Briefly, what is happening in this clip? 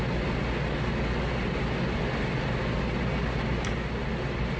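Steady whir of a room fan running, with a few light clicks and rustles of ribbon being handled and tied into a bow.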